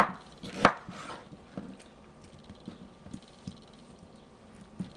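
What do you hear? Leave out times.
Kitchen knife slicing pickling cucumbers lengthwise into spears on a wooden cutting board: irregular sharp knocks of the blade striking the board, in clusters with short pauses between.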